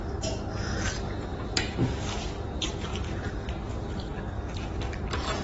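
A toddler biting into and chewing a fresh strawberry: faint mouth sounds and small scattered clicks over low room noise.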